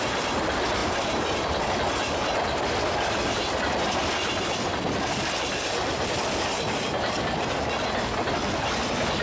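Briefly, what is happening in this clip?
Freight train's tank cars, hoppers and boxcars rolling past at speed. Steel wheels clatter over the rail joints in a steady, loud rush.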